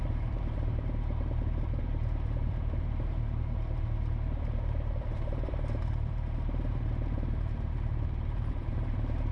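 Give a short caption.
Single-engine light aircraft's piston engine and propeller running steadily at low taxiing power, an even low-pitched drone.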